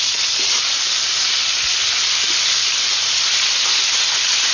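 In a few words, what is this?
frying meat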